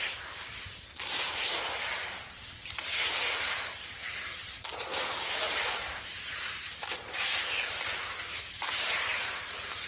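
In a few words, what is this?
crumbling sand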